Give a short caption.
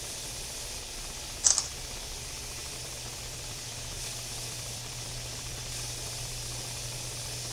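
Room tone.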